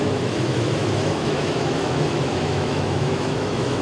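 A pack of open-wheel dirt-track modified race cars running their V8 engines at racing speed around the oval, a steady blended engine noise.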